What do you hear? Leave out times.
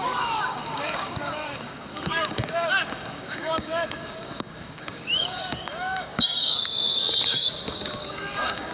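Voices of spectators and players around a football pitch, with scattered sharp knocks of the ball being kicked.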